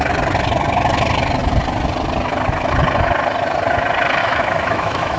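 Steady running noise of a passenger train's coaches rolling on the rails as the tail of the train moves away around a curve.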